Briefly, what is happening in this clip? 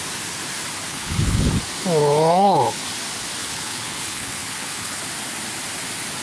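Shallow mountain stream running over stones, a steady rushing.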